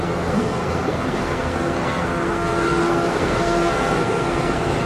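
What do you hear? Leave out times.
Motor yacht's diesel engine running at low speed while manoeuvring, a steady drone with several constant tones over a low rumble.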